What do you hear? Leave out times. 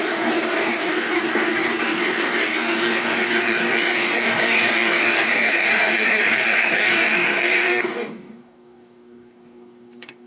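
G-scale Union Pacific GE U25B model diesel locomotive running, a steady mechanical sound.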